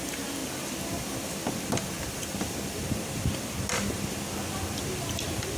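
Eating fried noodles with chopsticks: chewing and slurping, with several sharp clicks of bamboo chopsticks against the metal tray, over a steady low hum.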